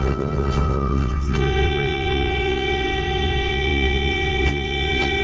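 A vehicle's horn held down in one long steady blast, starting about one and a half seconds in, over the low rumble of the engine and rough track heard from inside the cab. The horn is sounded to call people out.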